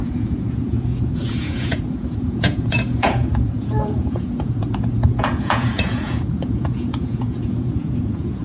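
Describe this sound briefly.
Hands shaping a ball of dough on a floured granite countertop: soft rubbing and rustling with a few sharp clicks and taps.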